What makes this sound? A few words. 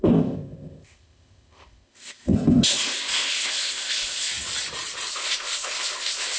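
sandpaper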